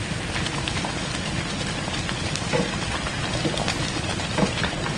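Thickened crab and corn soup bubbling in a frying pan over a gas flame, a steady crackling hiss with faint scattered ticks, while it is stirred slowly to set the beaten egg into ribbons.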